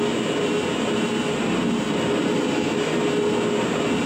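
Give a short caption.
WM210V benchtop metal lathe running steadily with a cutting tool taking a pass: a continuous machine hum with a steady whine.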